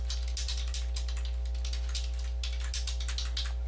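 Computer keyboard typing: an irregular run of key clicks as a line of text is typed, over a steady low electrical hum.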